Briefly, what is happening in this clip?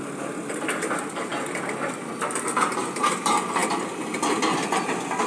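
Two forklift engines running steadily while the forklifts lift a large steel ship panel, with scattered knocks throughout.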